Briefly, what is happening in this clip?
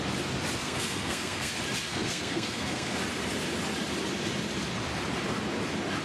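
Freight train of covered hopper cars rolling past close by: a steady, loud rumble of steel wheels on rail with a continual clicking as the wheels pass over the track.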